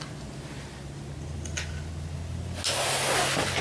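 A few light clicks and taps of metal parts being handled as a motorcycle brake caliper and its small bolt are fitted together, the loudest tap a little under three seconds in, over a faint steady low hum.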